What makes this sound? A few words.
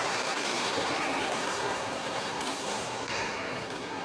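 applause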